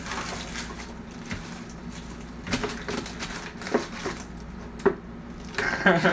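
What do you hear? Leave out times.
Frozen food bags and packages rustling and crinkling as they are shoved around inside a freezer.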